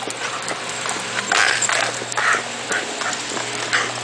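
A dog walking on asphalt in a two-wheeled rear-support wheelchair cart: scattered light clicks of her steps and the cart, with one louder sharp sound about one and a half seconds in.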